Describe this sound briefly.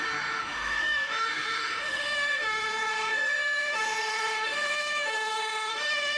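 German fire engine two-tone siren (Martinshorn) sounding its alternating high-low tones, as a Mercedes-Benz fire truck on an emergency run approaches.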